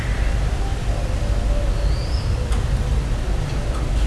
spring evening ambience in backyard, sounds from inside, crows, blackbird
Berlin, Germany, 15 June, ~22:00